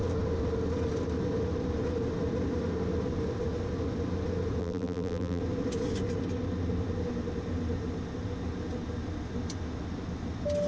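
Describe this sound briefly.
Steady cockpit noise of a Boeing 737-800 during the takeoff roll, liftoff and initial climb: the CFM56 engines at takeoff thrust with airflow rumble.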